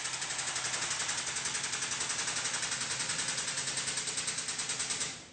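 Air-operated motorcycle lift hissing in rapid, even pulses as it is worked to raise the motorcycle, then cutting off near the end.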